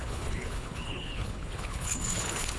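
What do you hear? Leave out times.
Wind buffeting the microphone over choppy open water, a steady low rumble with water sloshing underneath.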